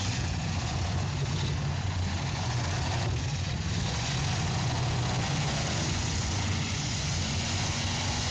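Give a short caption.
Demolition derby cars' engines running and revving loudly in a steady, dense din.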